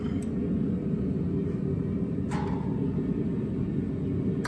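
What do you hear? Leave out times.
Light hand-hammer taps on hot steel at the anvil, rolling a scroll.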